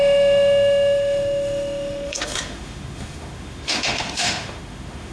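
Doorbell chime's last note ringing out and fading over about two and a half seconds. Then a couple of light clicks, and about four seconds in a quick clatter of metal and glass as a small ornamental silver frame is set down on a marble-topped cabinet.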